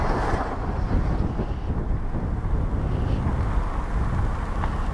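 Wind rushing over the microphone on a Honda ADV150 scooter ride, with road and traffic noise beneath; the scooter is slowing down.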